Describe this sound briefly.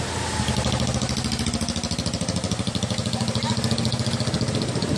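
An engine running at idle with a steady rhythmic beat.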